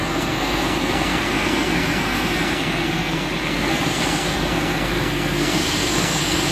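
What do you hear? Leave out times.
Hyundai 505L crawler excavator's diesel engine running steadily.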